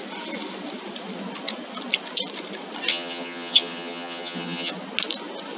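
A few faint computer mouse clicks, irregularly spaced, the sharpest a quick pair about four and a half seconds in.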